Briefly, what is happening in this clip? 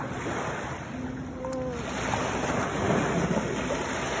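Small lake waves lapping and washing onto a sandy shore.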